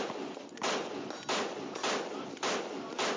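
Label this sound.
rifle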